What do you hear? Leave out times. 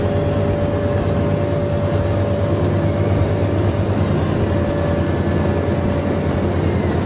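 Tracked asphalt paver running steadily: a constant engine drone with a few held whining tones over it.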